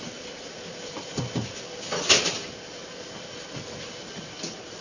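Light handling noises of multimeter test leads and thermostat wiring: soft knocks, a short scrape about two seconds in and a few small clicks, over a faint steady hum.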